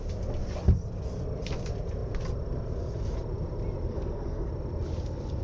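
Low, steady wind rumble on the microphone aboard a sailboat under sail, with a single sharp knock about a second in.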